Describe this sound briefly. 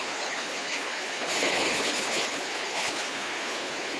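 Calm sea lapping and washing over a rocky shoreline of layered red stone. A steady wash of small waves with slight swells.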